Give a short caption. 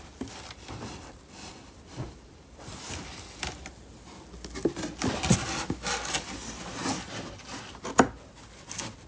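A miniature schnauzer moving about inside a cardboard box.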